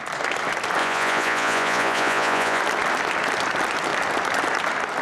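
An audience applauding: many hands clapping at once, starting suddenly and holding steady.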